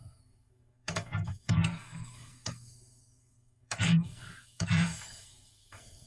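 Computer mouse clicks and knocks on the desk, a handful of separate sharp clicks, the loudest about three and a half seconds in, over a faint low hum.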